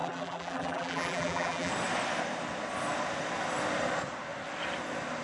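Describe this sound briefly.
Steady motor-vehicle noise: an engine running amid road traffic, swelling and easing in level.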